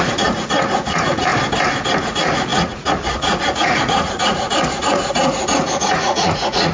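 Jeweler's saw, a small coping-type frame saw, cutting through wood in quick, even back-and-forth strokes, about three a second, as it cuts out the waste of a dovetail.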